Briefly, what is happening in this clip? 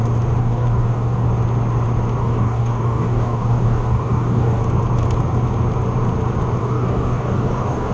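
BMW Z3 3.0's straight-six engine droning steadily while cruising, heard from inside the cabin along with tyre and wind noise.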